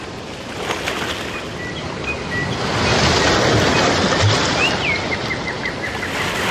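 Outdoor nature ambience: a rushing noise that swells and fades around the middle, with scattered short high chirps.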